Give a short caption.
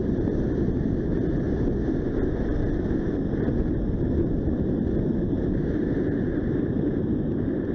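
Steady wind rush buffeting the microphone of a rider moving at speed on an electric unicycle, with the noise of the street's traffic mixed in.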